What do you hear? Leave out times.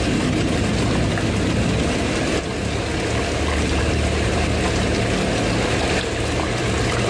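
Steady heavy rain on a tiled roof, with water pouring and trickling. A low rumble swells and fades underneath.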